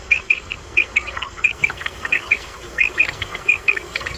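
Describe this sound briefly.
Common quail calling over and over in quick, overlapping runs of short notes: a recorded quail call used as a lure for quail hunting.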